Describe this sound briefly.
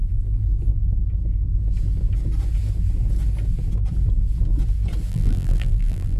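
A car driving slowly on a rough dirt road, heard from inside the cabin: a steady low rumble of engine and tyres, with occasional light knocks and rattles.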